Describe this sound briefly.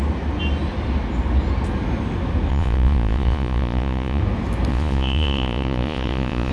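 Steady low background rumble, with a few faint, short high-pitched tones over it.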